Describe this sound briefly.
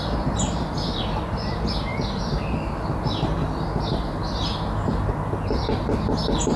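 Small birds chirping throughout.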